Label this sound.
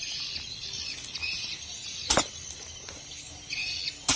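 hoe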